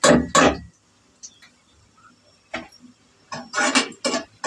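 Metal wire skimmer knocking and clattering against the wok's rim as fried onions are lifted out of the oil and shaken off. There are three sharp knocks at the start, then a single tap and a quick rattling cluster of knocks about four seconds in, as the onions are tipped into a tissue-lined basket.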